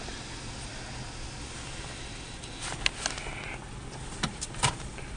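Car engine idling, heard from inside the cabin, with a few short clicks about three and five seconds in.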